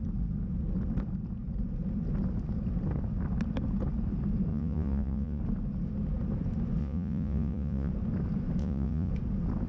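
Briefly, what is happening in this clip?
Steady, loud wind buffeting on the microphone of a camera on a moving road bike, mixed with the rumble of the tyres on the road. Occasional faint ticks and knocks from road bumps.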